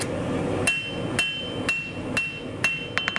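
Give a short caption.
Air power hammer pounding hot steel in rapid, evenly spaced strokes.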